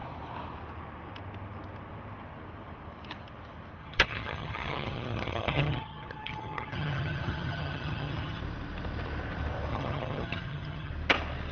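Skateboard wheels rolling on concrete with a steady low rumble that grows stronger about halfway through. Two sharp clacks of the board popping or landing come several seconds apart. Faint thin whistling tones are heard now and then.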